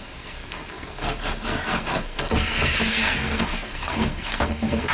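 Swiss Army knife blade scraping and cutting at a cardboard box, with rubbing and light clicks as the box and knife are handled. It starts about a second in.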